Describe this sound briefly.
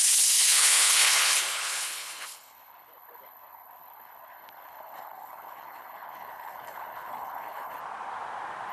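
24 mm Aerotech F-class model rocket motor firing at liftoff.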